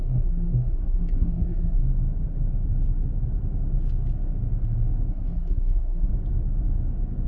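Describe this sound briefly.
Car engine idling, heard from inside the cabin: a steady low rumble, with a few faint clicks.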